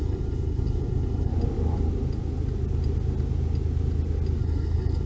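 Steady low rumble of a taxi cab's engine and cabin inside the car, with a faint regular ticking about one and a half times a second, the kind a turn-signal relay makes. A brief louder sound comes near the end.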